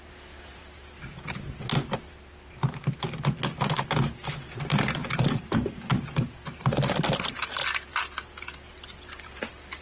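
Irregular clicks and taps of fingers handling a plastic model railway coach right by the microphone, a dense run of them from about one and a half seconds in until about seven and a half seconds in, over a faint steady hum.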